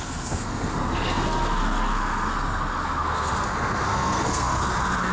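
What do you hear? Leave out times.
Road traffic: a car passing.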